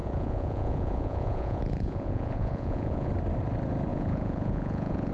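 Coleman CT200U minibike's single-cylinder four-stroke engine, fitted with a power-up kit and RLV silencer, running steadily at cruising speed.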